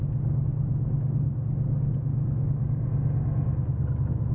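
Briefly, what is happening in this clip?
1979 Ford Mustang Pace Car driving, its engine heard from inside the cabin as a steady low drone.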